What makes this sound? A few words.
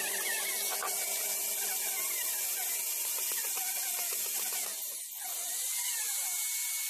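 power tool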